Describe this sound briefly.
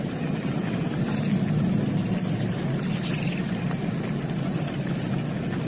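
Steady high-pitched chorus of insects, with faint short ticks scattered through it.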